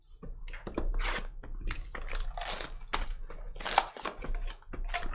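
Shrink-wrapped cardboard trading-card hobby box being handled and unwrapped: irregular crinkling and tearing of plastic film with scrapes of cardboard.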